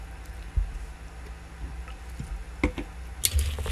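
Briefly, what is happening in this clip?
Gloved hands squishing and tossing wet boiled bracken fern stems (gosari) in a stainless steel bowl, working in soup soy sauce.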